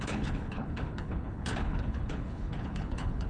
Riverbank State Park - Metal Roll-Down Gate Clanking
A metal roll-down security gate clanking from the wind. Sunny ~75 degrees F. Tascam Portacapture X8, X-Y internal mics, Gutmann windscreen, handheld. Normalized to -23 LUFS using DaVinci Resolve Fairlight.